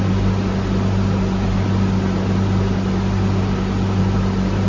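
Room tone: a steady low hum with a faint even hiss, unchanging throughout.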